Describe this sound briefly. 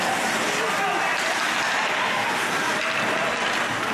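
Indistinct spectator voices and calls at an ice hockey rink.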